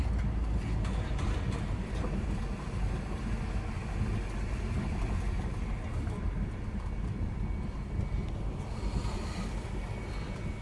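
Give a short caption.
Mercedes-Benz R107 500SLC AMG's V8 running at low revs as the car drives slowly, heard from inside the cabin as a steady low-pitched drone mixed with road noise.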